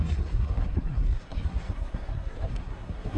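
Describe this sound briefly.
Wind buffeting the microphone of a camera on a moving boat at sea, a loud gusty rumble mixed with the rush of water.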